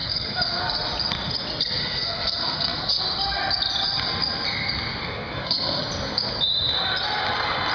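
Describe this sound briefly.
Basketball game sounds: indistinct voices of players and onlookers, with a basketball bouncing on the hardwood court.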